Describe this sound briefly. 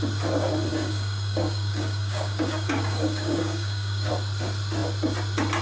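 A wooden spoon stirring semolina as it roasts in a pot, making irregular scrapes and light knocks against the pot.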